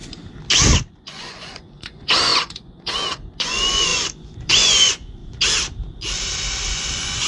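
Power drill run in about eight short trigger bursts, the motor whine rising and falling with each squeeze, with one steadier run of about two seconds near the end.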